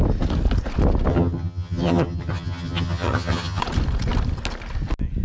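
Mountain bike clattering and rattling over a rocky trail, with rough wind noise on the camera microphone; it cuts off suddenly about five seconds in.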